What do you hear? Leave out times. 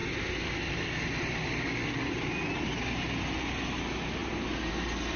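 Kobelco hydraulic excavator's diesel engine running under load as the boom and bucket work, with a steady high whine over the low engine rumble.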